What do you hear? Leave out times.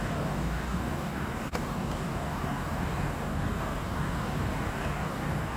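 Steady low rumble of a Union Pacific diesel locomotive approaching slowly in the distance.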